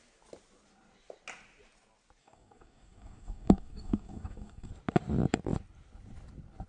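Several sharp knocks and thumps, the loudest about three and a half seconds in, followed a second later by a short cluster of clattering knocks and scuffing.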